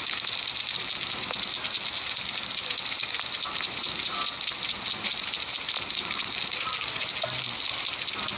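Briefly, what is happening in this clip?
Sugar gliders resting in a fleece pouch making their contented sounds: a steady, fast crackle of tiny clicks, with a few faint short squeaks.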